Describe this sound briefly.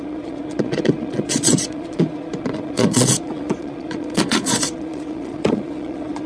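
Cordless drill-driver backing out the screws of a plastic ceiling vent-fan shroud: a string of short sharp bursts and clicks, mostly in pairs, over a steady hum.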